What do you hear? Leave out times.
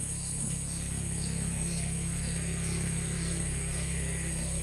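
Outdoor swamp ambience.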